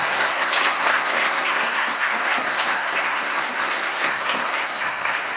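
Audience applauding at the end of a talk: many hands clapping together, easing off slightly near the end.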